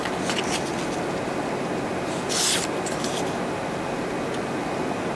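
Glitter nail sticker sheets handled and slid against one another: brief plastic rustles, a couple of faint ones about half a second in and the loudest near the middle, over steady low room noise.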